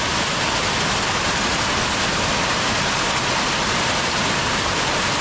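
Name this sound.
stream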